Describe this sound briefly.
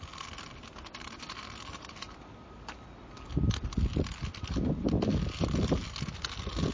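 Garbage truck on a cardboard recycling run, heard out in the rain against a steady hiss.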